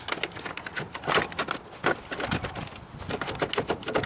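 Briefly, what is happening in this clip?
Irregular light knocks and clicks as a car battery is handled and set down into its tray in the engine bay, its plastic case bumping against the tray and nearby parts.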